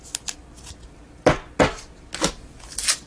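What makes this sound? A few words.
card pack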